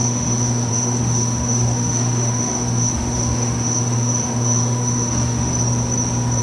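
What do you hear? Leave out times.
A steady high-pitched insect trill over a constant low hum.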